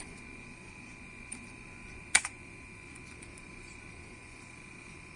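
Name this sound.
keyboard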